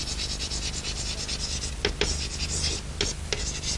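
Chalk writing on a blackboard: a run of short scratching strokes, with four sharp taps of the chalk in the second half.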